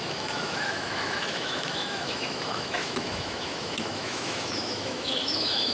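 Rural outdoor ambience: a steady high insect drone with scattered short bird chirps, a brighter burst of chirping near the end, and a few sharp ticks.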